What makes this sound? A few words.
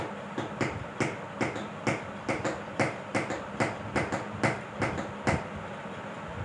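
hammer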